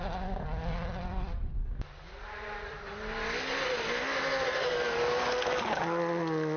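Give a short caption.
Rally cars at full throttle on a gravel stage, several in turn: engines revving hard and dropping back through gear changes over the rush of tyres on loose gravel.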